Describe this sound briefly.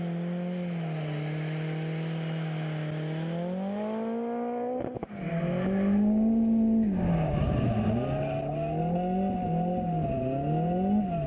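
Drift car engine held high in the revs, with the pitch repeatedly dipping and climbing as the throttle is worked.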